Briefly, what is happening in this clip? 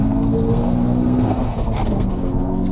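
Honda Civic rally car's engine heard from inside the cabin, revving through the gears on a gravel stage.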